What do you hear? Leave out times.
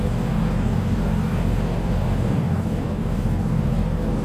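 Diesel engine of a Saen Saep canal boat running steadily: a loud, even drone that does not rise or fall.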